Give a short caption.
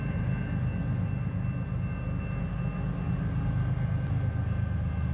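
Canadian National freight train with GE Evolution-series diesel locomotives approaching, a steady low engine rumble.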